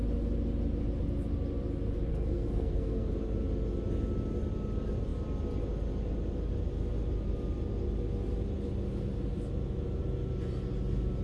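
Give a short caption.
Cabin sound of a CAF Civity Class 196 diesel multiple unit on the move: a steady low rumble from the engine and wheels on the rails.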